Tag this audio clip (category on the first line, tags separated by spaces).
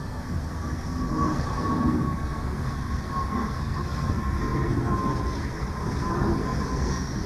Soundscapes > Nature
artistic-intervention natural-soundscape Dendrophone field-recording sound-installation soundscape data-to-sound phenological-recording weather-data nature raspberry-pi alice-holt-forest modified-soundscape